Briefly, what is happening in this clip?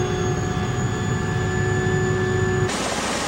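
Helicopter in flight heard from inside the cabin: a steady engine drone with several constant high whining tones from the turbines and gearbox.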